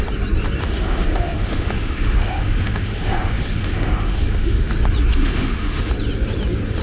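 Footsteps on a paved block footpath at a steady walking pace, about two steps a second, with birds calling around, over a low steady rumble.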